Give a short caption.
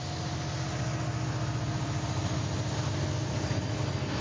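Two rear-end diesel-electric locomotives running under power at the back of a loaded coal train.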